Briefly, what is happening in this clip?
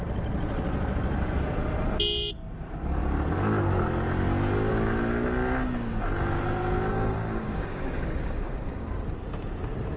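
Sport motorcycle engine running under way with steady wind and road noise, its pitch rising and falling as it accelerates and shifts gear.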